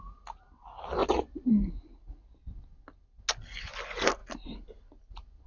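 People biting into and chewing juicy watermelon slices, with wet crunching bites in two bouts, about half a second in and around three and a half seconds in, and small clicks of chewing between them.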